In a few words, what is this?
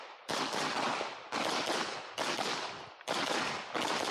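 pistol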